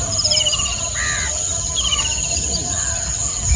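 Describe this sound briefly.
Wild birds calling over a wetland: repeated quick high chattering notes and a few short calls.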